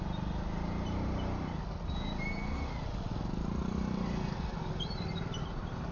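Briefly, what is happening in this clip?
Motorbike running steadily while riding through road traffic.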